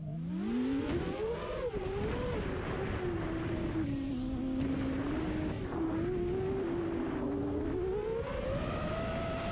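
Brushless motors of an eight-motor FPV freestyle quadcopter, its eight motors driven in pairs off four motor outputs, whining loudly with a pitch that swoops down and up as the throttle changes. The pitch dips deeply just after the start, then climbs and wavers, and drops sharply near the end, over a steady rushing noise.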